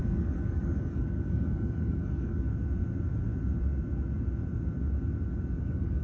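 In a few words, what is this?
jet engine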